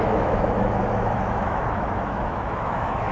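Road traffic heard from the roadside: a steady rushing noise with no break.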